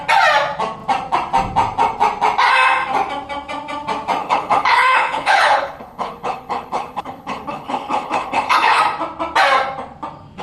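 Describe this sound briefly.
Fighting cocks crowing again and again, call after call, with clucking between the crows.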